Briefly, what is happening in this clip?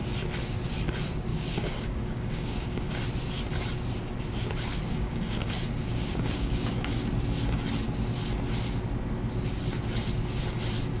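2018 Topps Heritage baseball cards being flipped through by hand, one slid off another, in a quick, irregular run of soft flicks and rubs.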